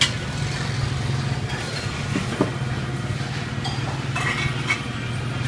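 Street background noise: a steady low motor hum, like nearby traffic, with a few short clicks, about three, scattered through it.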